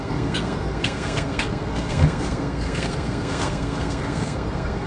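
Thin white wrapping paper rustling and crinkling in short bursts as hands fold it over a packed fish in a box, over a steady background hum.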